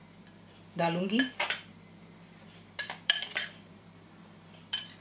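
Metal tablespoon clinking against a glass bowl as gram flour is spooned in: three quick clinks about three seconds in, and two more near the end.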